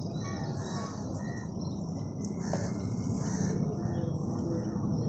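Outdoor ambience: insects chirring steadily in the high range, with short, scattered bird calls over a low, steady background rumble.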